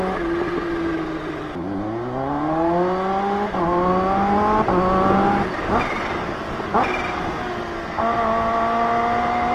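Kawasaki Ninja H2's supercharged inline-four engine pulling away at low road speed. Its pitch rises and drops back several times, with two short sharp sounds about five and a half and six and a half seconds in, then holds steady near the end.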